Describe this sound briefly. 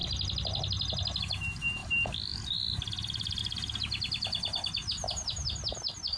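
A small songbird singing two long runs of rapid, high chirping trills.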